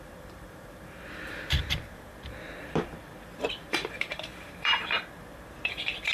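Metal Funko Soda cans clinking and tapping as they are handled on a tabletop: a handful of separate light knocks, with a quicker run of clicks near the end.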